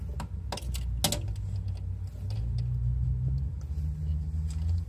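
Bearded dragon biting at a slippery slice of pear on a pet sheet: a few sharp clicks in the first second and a half, the loudest just over a second in, then light scattered ticks. A steady low hum runs underneath.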